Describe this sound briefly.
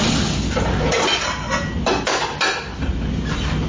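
Pots and pans clanking in a low kitchen cupboard as a saucepan is pulled out.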